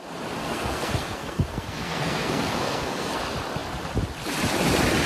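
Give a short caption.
Waves washing on the beach with wind buffeting the microphone.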